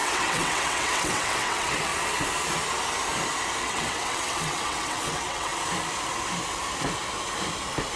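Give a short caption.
Ex-LSWR T9 class steam locomotive pulling away with its train: a loud, steady hiss of steam, with low thuds coming quicker as it gathers speed.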